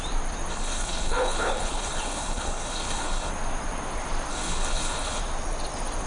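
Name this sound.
wind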